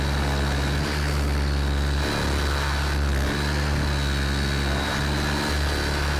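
Thunder Tiger E700 electric radio-control helicopter in flight: the rotor blades' steady low drone with a thin high motor whine over it. The drone dips and swells again a few times.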